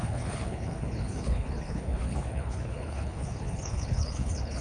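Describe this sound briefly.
Outdoor ambience.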